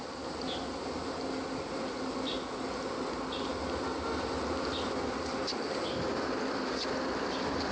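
A steady low buzzing hum with short high chirps about once a second, under a rumbling noise that grows steadily louder: a train approaching along the line.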